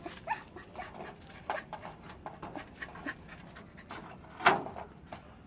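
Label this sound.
dog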